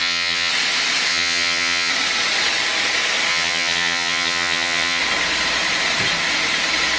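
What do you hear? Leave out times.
Band sawmill running steadily, its blade and drive making a constant mechanical noise with a steady high whine.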